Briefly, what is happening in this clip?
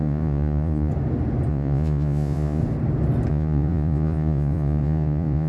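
Steady low engine drone and road noise inside a vehicle cab cruising at motorway speed.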